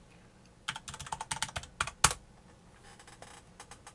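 Computer keyboard being typed on: a single key click, then a quick run of about a dozen keystrokes, then two harder key strikes, as a login is entered at the lock screen.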